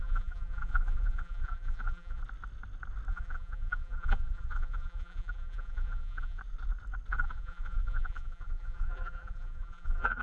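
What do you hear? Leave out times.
Mountain bike descending a rough dirt singletrack, heard from a helmet-mounted camera.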